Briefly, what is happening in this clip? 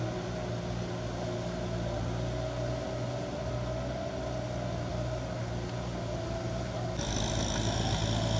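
Kubota M6040S tractor's diesel engine running steadily under load while it works a rotary tiller through paddy mud.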